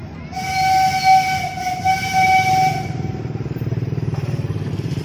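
Steam locomotive whistle blowing one loud, single-pitched blast of about two and a half seconds with a brief dip near the middle, over the low rumble of the train's carriages rolling along the street track, which grows steadier after the whistle stops.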